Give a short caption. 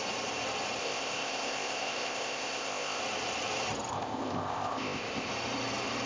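Small benchtop metal lathe running under power while the tool turns down a steel bar held between chuck and live center.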